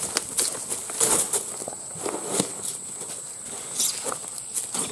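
Running footsteps crunching on dry leaf litter, uneven and irregular, with a few louder steps along the way.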